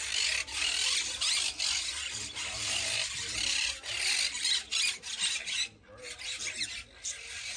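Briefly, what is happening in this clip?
A flock of small parrots (cockatiels, monk parakeets and budgerigars) chattering and screeching all at once, a dense, continuous tangle of many overlapping high-pitched chirps.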